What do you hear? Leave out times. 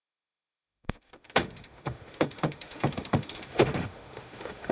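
A small sailboat under way.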